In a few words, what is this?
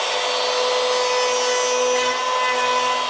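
router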